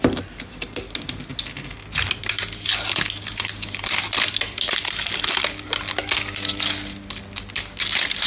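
Thin plastic shrink-wrap being picked at and peeled off a Mini Brands capsule ball by fingers: irregular crinkling and tearing with quick runs of sharp crackles and clicks, busiest in the middle and again near the end.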